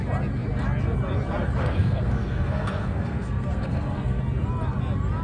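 Spectators talking at the grandstand rail over a steady low rumble of race-car engines running on the track.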